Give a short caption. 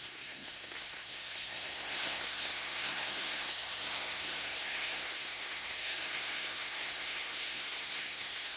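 Beef tenderloin steaks sizzling steadily as they sear in a hot cast-iron skillet.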